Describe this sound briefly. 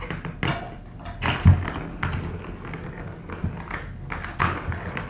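Kittens batting the balls in plastic ball-track toys: irregular clicks, taps and rattles, with a few dull thumps.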